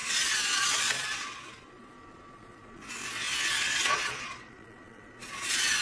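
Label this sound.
servo motor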